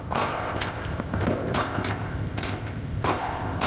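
Fireworks going off: sharp bangs at irregular intervals, about eight in four seconds, some louder than others, over a steady low rumble.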